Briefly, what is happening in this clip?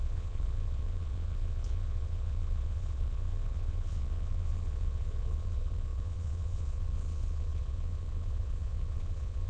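Steady low engine and road rumble heard inside the cabin of a 4x4 driving slowly up a snowy mountain track.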